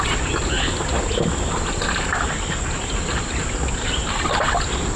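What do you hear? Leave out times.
Outdoor ambience: a steady high-pitched insect drone, with scattered faint splashes and rustles and a few short chirps.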